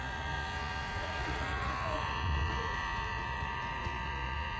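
Xiaomi Enchen cordless hair clipper running with no hair, its blade motor giving a steady buzz with many overtones, then switched off just before the end.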